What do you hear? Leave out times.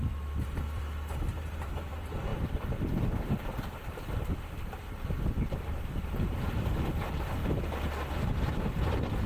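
Hino dump truck's diesel engine running as the hydraulic hoist raises the tipper bed, with a load of blasted macadam stone sliding and tumbling out of the back in a continuous rough rumble.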